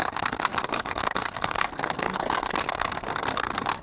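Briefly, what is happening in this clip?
Steady rushing noise of a bicycle ride picked up by the camera's microphone: wind and rolling-tyre noise, with no break.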